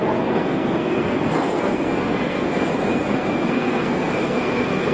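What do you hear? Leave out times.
A Moscow metro train pulling into the station: a loud, continuous rumble of wheels and motors, with a steady high whine joining as it slows.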